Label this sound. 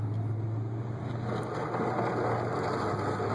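car engine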